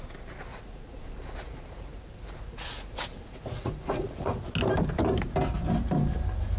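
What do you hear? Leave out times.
Samsung microwave oven heating a ceramic-fibre kiln to melt brass: door clicks shut.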